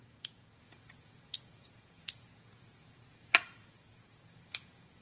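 Small metal pen parts clicking together by hand: five sharp, separate clicks about a second apart. The fourth is the loudest and rings briefly.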